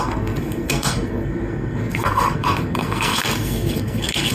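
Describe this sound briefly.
Hands handling small plastic sunscreen containers and their packaging: irregular light clicks and crinkles.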